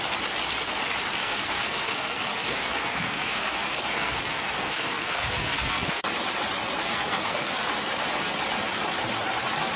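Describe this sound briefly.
Steady rush and splash of water from a hose jet pouring into a pool.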